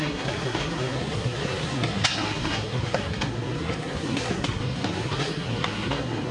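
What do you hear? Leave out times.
Container wagons of a freight train rolling past on steel rails: a steady wheel-on-rail noise with clicks as the wheels cross the rail joints.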